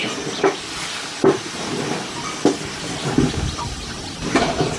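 Scattered sharp knocks and clicks of vegetables being cut and handled, at irregular intervals, the loudest about one and a half seconds in.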